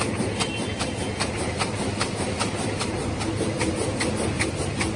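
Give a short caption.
Twin-head hamburger box forming machine running steadily at production speed: a fast, even mechanical clatter over a constant drone.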